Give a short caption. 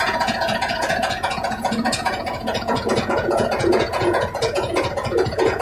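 Tractor engine idling steadily with its hydraulics engaged to work the laser land leveler, a faint steady whine running over the engine note.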